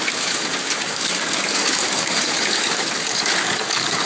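Hailstorm: small hailstones and rain falling hard on a wooden deck and yard, many sharp little ticks over a steady hiss.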